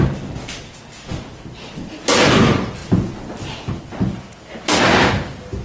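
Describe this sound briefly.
A tennis racket striking tennis balls on forehand swings.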